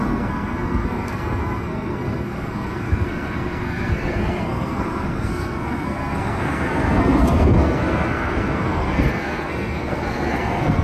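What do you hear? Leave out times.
Road traffic passing: a steady wash of car noise.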